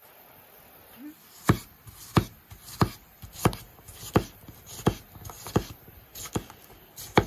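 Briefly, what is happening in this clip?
Kitchen knife chopping vegetables on a wooden cutting board.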